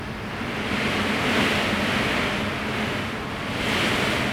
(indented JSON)
{
  "title": "Daren St., Tamsui Dist., New Taipei City - strong wind and rain",
  "date": "2015-08-08 02:55:00",
  "description": "typhoon, Gradually become strong wind and rain\nZoom H2n MS+XY",
  "latitude": "25.17",
  "longitude": "121.44",
  "altitude": "45",
  "timezone": "Asia/Taipei"
}